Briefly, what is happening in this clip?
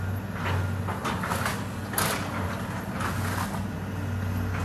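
Tracked CAT excavator's diesel engine running steadily during demolition of a wood-frame house, with a handful of sharp cracks and crashes from timber and debris being broken and dropped.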